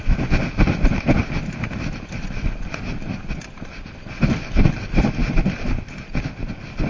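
Juiced RipCurrent e-bike ridden fast over a bumpy dirt trail: the frame and handlebars rattle and jolt over the ground, with tyre and wind noise, a steady high whine underneath, and several heavy knocks, the hardest about four seconds in.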